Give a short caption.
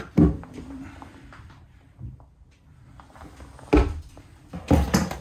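A plastic washing-up bowl being handled in a stainless steel sink.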